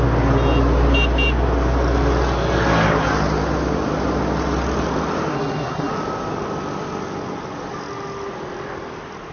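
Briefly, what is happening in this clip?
A low, steady motor rumble mixed with surf.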